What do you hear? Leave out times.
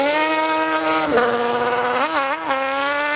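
A racing vehicle's engine working hard up a hill climb, its pitch repeatedly rising and dropping with throttle and gear changes.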